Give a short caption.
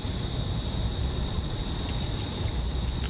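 Wind rumbling on the microphone over a steady high hiss, with a few faint rustles of plastic bags.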